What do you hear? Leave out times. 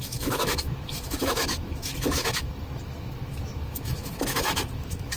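Cleaver slicing raw chicken breast on a bamboo cutting board.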